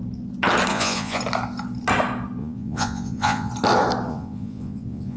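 Clicks, rattles and scrapes of a hand-operated pressure calibrator pump and its metal fittings being handled, as its selector is pushed in to the pressure setting. There is a longer rattle about half a second in and a sharp click about three and a half seconds in.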